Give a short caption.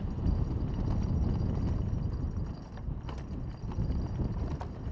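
Haro hardtail mountain bike rolling fast down dry dirt singletrack: wind rushing over the camera microphone with tyre noise, and sharp knocks and rattles from the bike over bumps.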